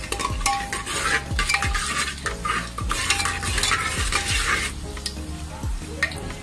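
Whole spices and dried red chillies sizzling in hot oil and ghee in a metal pan, stirred with a spoon that scrapes and clicks against the pan. The stirring is loudest from about half a second in until about five seconds in, then the sizzle goes on more lightly.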